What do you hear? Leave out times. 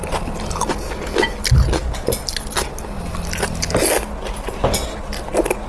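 Close-up eating sounds: wet slurping and chewing of slippery starch noodles in a spicy-sour broth, in uneven mouthfuls with short pauses between them.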